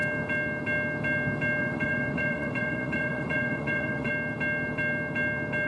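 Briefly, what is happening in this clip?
BNSF freight train on the main line: a steady train rumble with a held ringing tone.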